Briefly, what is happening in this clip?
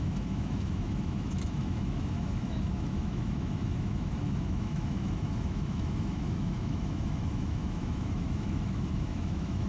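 Boeing 787 Dreamliner's cabin noise during the climb after takeoff: a steady low rumble of engines and airflow heard inside the passenger cabin.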